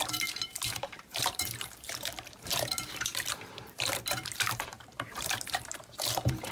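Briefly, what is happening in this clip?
Hands pressing and squishing clear, water-like slime, giving rapid irregular wet squelches, pops and clicks.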